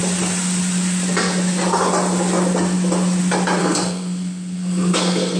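Metal kitchenware clattering, with a ladle knocking and scraping in a wok as vegetables are stir-fried, in a few separate bouts over a steady low hum.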